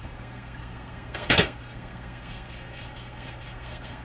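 A single short knock about one and a half seconds in, over a steady low hum.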